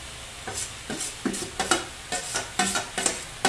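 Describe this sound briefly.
Moringa leaves and egg frying in an aluminium kadai with a steady sizzle, while a perforated metal spoon scrapes and clinks against the pan as the food is stirred.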